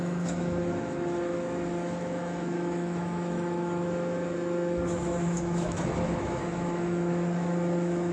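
Hydraulic metal scrap baler's electric motor and hydraulic pump running with a steady hum, turning rougher and noisier for a second or so about five to six seconds in.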